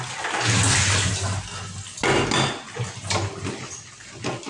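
Boiled goat intestines poured with their liquid into a pan of simmering masala gravy, making a wet splashing slosh. About two seconds in there is a sharp metal clank, followed by a ladle scraping and clinking against the aluminium pan as the tripe is stirred in.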